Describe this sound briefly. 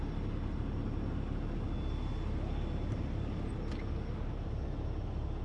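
A motor vehicle running: a steady low engine rumble with road and wind noise.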